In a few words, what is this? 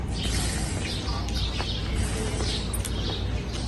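bird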